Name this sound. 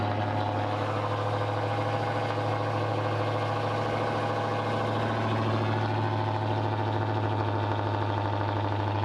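car engine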